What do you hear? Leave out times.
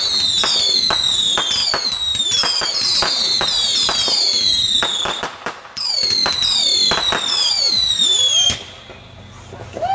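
Fireworks firing a rapid barrage of whistling shots.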